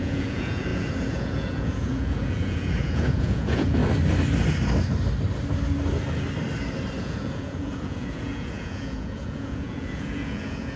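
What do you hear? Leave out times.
Double-stack intermodal freight cars rolling past close by: a steady rumble of steel wheels on rail.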